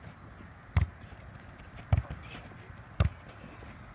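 A soccer ball being kicked up in keep-ups: four sharp thuds of foot on ball, about a second apart.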